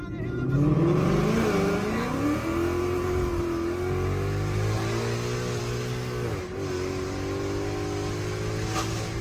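2018 Ford Mustang GT's 5.0-litre V8 running on E85, heard from inside the cabin at full throttle from a standstill. The engine note climbs hard, with brief dips at the automatic's upshifts about one and a half seconds in and again about six and a half seconds in.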